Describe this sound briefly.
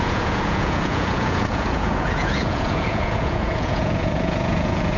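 Go-kart engine heard from the kart itself, its note climbing slowly down the straight and dipping several times, over heavy wind rumble on the microphone.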